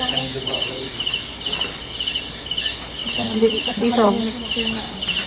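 Crickets chirping in the night, a steady run of short repeated high chirps.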